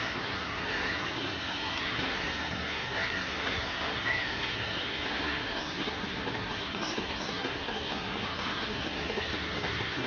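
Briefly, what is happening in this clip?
Steady rushing noise of a shallow river running over rocks.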